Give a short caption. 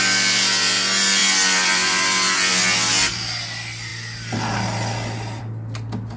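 Angle grinder cutting a notch into cement board, a loud whining, gritty cut.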